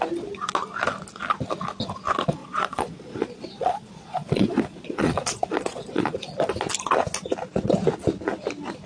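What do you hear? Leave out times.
Close-miked chewing of pieces of clay: irregular crisp crunches and wet mouth clicks as the clay is bitten and ground between the teeth.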